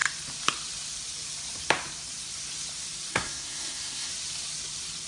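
Hot oil frying with a steady sizzling hiss. Over it come four light knocks as a wooden salt box and bottles are handled on the countertop; the loudest is about two seconds in.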